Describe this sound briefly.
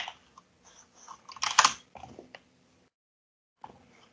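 Typing on a computer keyboard: two short bursts of keystrokes.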